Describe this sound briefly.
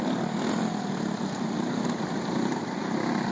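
A pack of small single-cylinder go-kart engines racing together through a turn on a dirt track. Several engine notes overlap, rising and falling in pitch as the karts pass.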